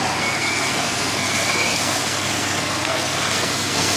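Steady hissing rush of fire-hose water jets and a burning house, over the low steady hum of fire engines running. A short high tone repeats about once a second for the first two seconds.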